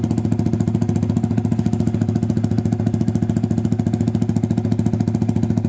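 Motorcycle engine idling through an aftermarket SC Project-style titanium slip-on exhaust with its valve open, a steady, even run of rapid exhaust pulses. The note is loud and bassy.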